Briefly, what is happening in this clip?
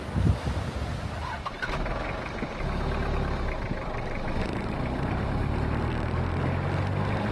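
Wind buffeting the microphone over surf breaking in a rocky sea cove.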